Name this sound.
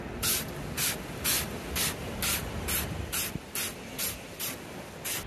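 spray bottle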